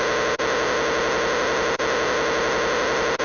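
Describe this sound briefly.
A steady, dense wall of noise with a hum: the 'I'm Peppa Pig' voice clip layered on itself a great many times, so that no words can be made out.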